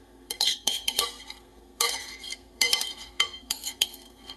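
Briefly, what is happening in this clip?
A utensil clinking and scraping against a bowl as stuffed butternut squash filling is scooped back into the squash shells.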